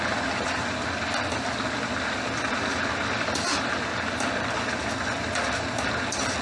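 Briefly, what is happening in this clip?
Slices of pork dropped into hot oil in a wok, sizzling loudly at once and settling into a steady hiss of frying that eases slightly. A few light clicks later on.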